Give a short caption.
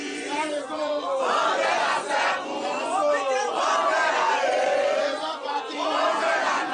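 A crowd of many voices shouting and calling out at once, loud throughout, around a ballot count.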